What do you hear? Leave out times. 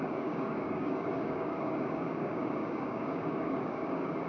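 Steady, even rushing noise of a nursery white-noise sound machine playing while a baby is settled to sleep.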